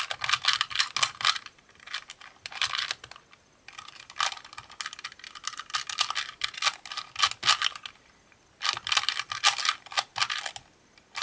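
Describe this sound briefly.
2x2x2 Rubik's cube (pocket cube) being turned quickly by hand: fast runs of plastic clicking as the layers snap round, broken by several short pauses.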